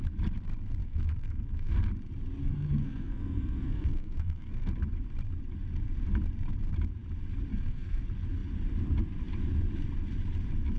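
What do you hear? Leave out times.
Truck driving on a dirt road, heard from a camera mounted on it: a loud, steady low rumble of engine, tyres and wind that wavers continuously in level.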